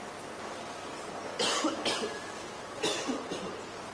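A person coughing twice, about one and a half seconds in and again about three seconds in, over a steady background hiss.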